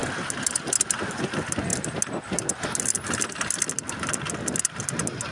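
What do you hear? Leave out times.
Road and engine noise of a moving vehicle, heard from inside it as it drives along: a steady low hum under a rushing noise.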